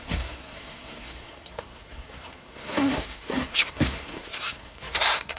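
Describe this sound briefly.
Clear plastic stretch wrap crinkling and crackling in irregular bursts as gloved hands pull it taut and press it around wooden poles.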